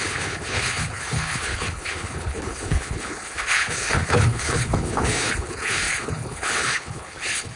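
Paper towel rubbed in repeated short strokes around the rim of a hot griddle, over a faint sizzle of steak and vegetables and the low steady rumble of the gas fire pit beneath it.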